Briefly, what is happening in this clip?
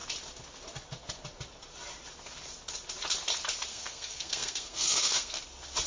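Rustling and crinkling of a large sack of fumed silica filler being handled and set down.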